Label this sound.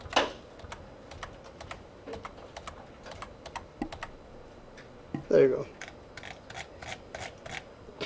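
computer keyboard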